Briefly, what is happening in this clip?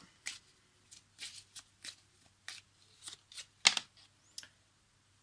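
A deck of oracle cards being shuffled by hand.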